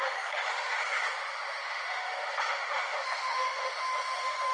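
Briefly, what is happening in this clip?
JCB tracked excavator working a riverbank.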